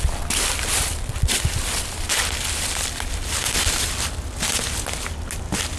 Feock, Cornwall, UK - Trelissick - Walking on Leaves
Binaural in ear microphone recording of walking on leaves and twigs by Falmouth university students as part of the Phonographies module